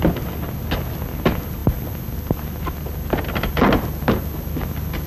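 Scattered footsteps and knocks on a floor as a man gets up from a bench and walks away, with a louder cluster of knocks about four seconds in, over the faint hiss of an old film soundtrack.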